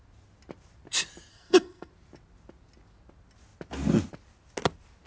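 Sparse light clicks and knocks as a wooden chair is pulled out from a table, the longest and loudest sound about three and a half seconds in.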